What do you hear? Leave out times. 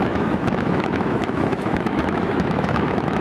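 Aerial fireworks display: a steady, dense rumble of shell bursts with many small crackles running through it.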